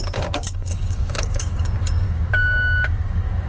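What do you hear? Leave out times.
Keys jangle in the ignition of a 2005 Chevrolet Silverado 2500HD and a short dashboard chime beeps.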